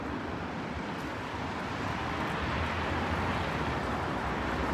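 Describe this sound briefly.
City street traffic.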